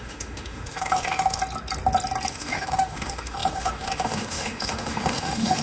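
Bathroom sink faucet running a thin stream of water into the basin, splashing steadily; the flow gets louder about half a second in.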